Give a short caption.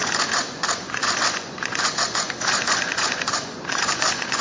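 Camera shutters of several photographers clicking in rapid, overlapping bursts, with brief pauses between runs.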